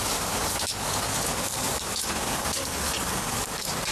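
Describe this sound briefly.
Gas-fired cast-iron fish-shaped bungeoppang molds cooking: a steady hiss of burner flames and batter sizzling in the hot molds.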